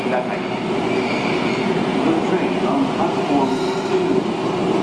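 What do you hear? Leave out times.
Osaka Metro Chuo Line subway train pulling into an underground station platform: steady rolling rumble with a constant motor hum.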